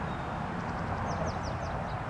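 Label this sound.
traffic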